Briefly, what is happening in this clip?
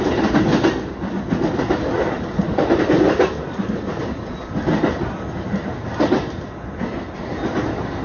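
E233 series electric train's wheels clattering over rail joints and crossover points, heard from inside the front car as it slows into the station.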